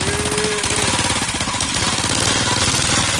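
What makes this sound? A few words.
small engine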